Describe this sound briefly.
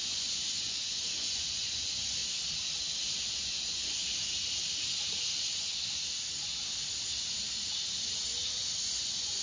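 Steady high-pitched drone of a chorus of insects in a tropical garden, holding level throughout.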